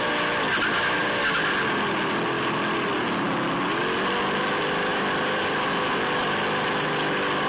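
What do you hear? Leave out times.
An RC car's engine-sound module (Sense Hobby ESS-One) playing a simulated V8 turbo engine through its speaker, the engine note rising and falling with the throttle, with a couple of clear rev-ups late on, over a steady hiss.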